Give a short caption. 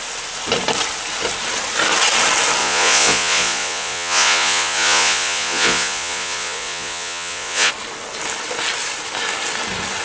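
Scallions and peas sizzling in hot oil in a stainless steel pan, with a spatula stirring and scraping against the pan's bottom now and then.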